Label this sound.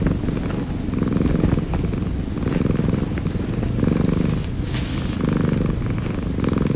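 cat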